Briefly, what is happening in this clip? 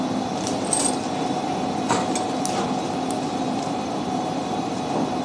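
Steady operating-room hum with a few faint, scattered clicks and clinks of metal surgical instruments.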